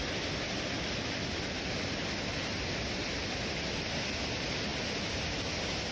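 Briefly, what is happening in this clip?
Steady rush of the Lower Tahquamenon Falls and its rapids, cutting in suddenly after a moment of near silence.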